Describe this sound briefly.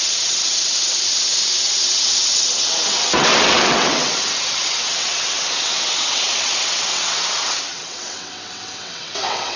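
Oxy-acetylene cutting torch on a motorized track carriage hissing steadily as it cuts through a steel beam.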